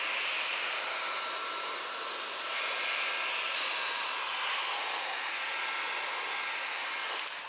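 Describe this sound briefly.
An electric air blower running steadily with a rushing hiss.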